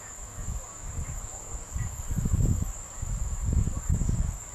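Soft, irregular rubbing and handling noise from hands working a fine crochet hook and cotton thread close to the microphone, loudest about two and a half and four seconds in. A steady high-pitched hiss runs under it.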